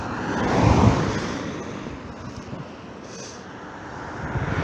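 Cars passing close by on a road: tyre and engine noise swells as one car goes by about a second in, fades, then rises again as another car approaches near the end.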